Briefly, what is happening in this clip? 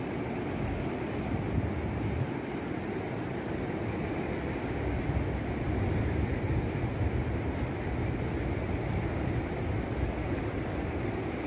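Muddy floodwater rushing in a steady, unbroken roar of noise.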